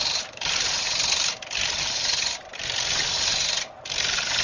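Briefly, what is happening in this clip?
A gouge cutting into a large redwood blank spinning on a wood lathe.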